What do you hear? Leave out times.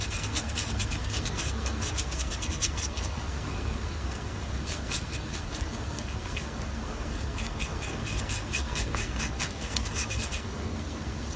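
A wooden stick scraping and stirring on a wooden board as two-part glue is mixed, in two stretches of quick, fine scratching, over a low steady hum.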